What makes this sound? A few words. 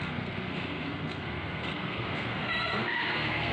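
motorcycle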